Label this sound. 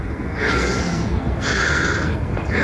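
breathing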